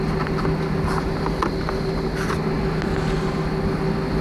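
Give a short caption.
Airliner cabin noise while taxiing after landing: a steady engine hum with two low, even tones. A few sharp clicks and knocks cut through it.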